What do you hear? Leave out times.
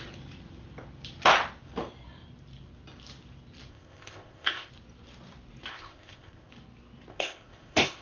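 Knife and cleaver cutting through a whole roast pig: repeated sharp knocks of the blade, some in quick runs, with crunching of the crisp roasted skin.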